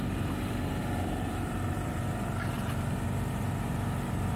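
Steady low mechanical hum, with a faint steady whine joining about a second in.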